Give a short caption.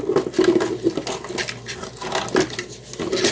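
Clicks, taps and scrapes of hands and tools handling a freshly poured acrylic painting and its paint cups on a wire rack.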